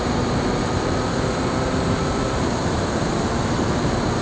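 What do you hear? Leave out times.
Electric brushless motor (NTM 35-30A, 1400 kV) spinning a 9x6 pusher propeller on a Bixler 2 RC plane in flight, heard from the onboard camera's microphone. A whine that rises and falls in pitch as the throttle changes, over a steady rush of wind.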